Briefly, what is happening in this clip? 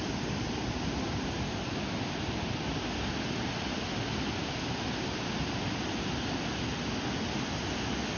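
Gaganachukki waterfall rushing steadily in heavy flow, a dense, unbroken roar of falling water.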